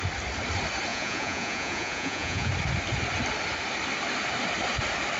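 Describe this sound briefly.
Small waves lapping and washing on a pebbly shore, a steady rushing wash of water.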